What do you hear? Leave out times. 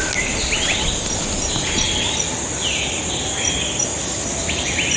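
Forest nature ambience: many birds chirping and calling over a steady high insect drone.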